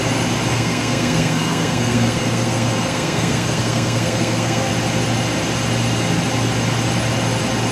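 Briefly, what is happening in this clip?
Trützschler TD10 draw frames running: a steady, loud mechanical hum with a strong low drone and several constant higher tones over an even noise of machinery.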